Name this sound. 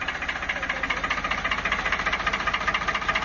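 tractor engine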